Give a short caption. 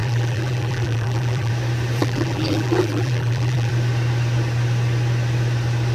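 Steady low electrical hum with a faint even hiss.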